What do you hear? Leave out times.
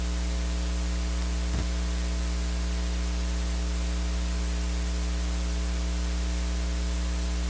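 Steady electrical mains hum with hiss: a strong low hum with a ladder of fainter higher overtones and an even hiss underneath.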